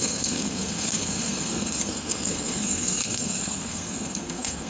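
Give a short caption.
Wood campfire crackling.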